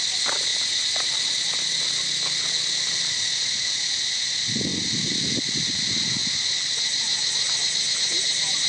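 Steady, high-pitched insect chorus droning in the trees, with a brief low rumble about halfway through.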